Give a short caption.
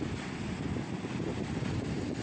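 Sea waves breaking and washing up on a beach, with wind buffeting the microphone.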